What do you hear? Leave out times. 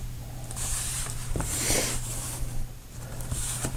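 Soft swishing and scraping from watercolour painting, in several short bursts over a steady low hum: a round brush stroking paint onto cold-press watercolour paper, and the taped painting board being turned on the desk.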